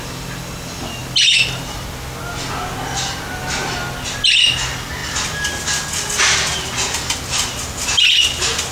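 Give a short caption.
Budgerigar scratching and rummaging in its seed.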